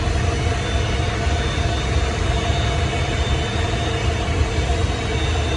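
Boeing 727's Pratt & Whitney JT8D turbofan engines running, heard from inside the cockpit: a steady low rumble with a high whine on top.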